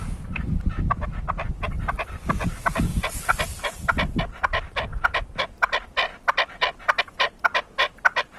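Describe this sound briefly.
Male red-legged partridge calling.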